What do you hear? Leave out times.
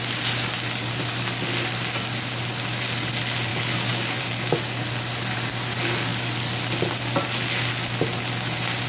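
Chopped onions sizzling steadily in hot oil in a nonstick frying pan, with scattered light scrapes and knocks of a wooden spatula stirring them.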